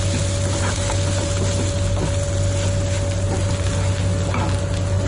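Cashew chicken sizzling in a pan as it is stirred, with a few light clicks scattered through.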